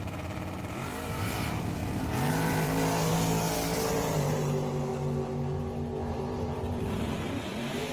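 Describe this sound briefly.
Two drag-racing cars launching off the starting line and accelerating hard down the strip.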